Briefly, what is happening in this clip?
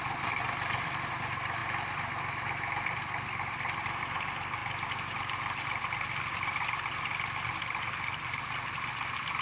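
Tractor engine running steadily while it pulls a rotary rake through straw. The sound gradually gets quieter as the tractor moves away.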